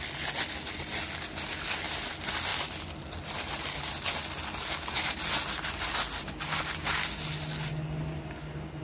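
Thin clear plastic packaging bag crinkling in the hands as it is opened and a sheet of grip tape is slid out. The crinkling is dense and irregular and stops about seven and a half seconds in.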